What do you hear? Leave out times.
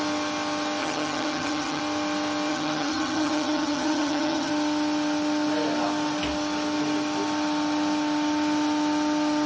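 Plasmatron re-entry test facility running: a loud, steady machine hum with one strong low tone and several fainter ones over a constant hiss.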